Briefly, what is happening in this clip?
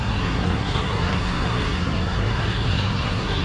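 Dense city traffic heard from a slow-moving Honda CBR250R motorcycle: a steady low rumble of engines and road noise, with vehicle horns tooting several times.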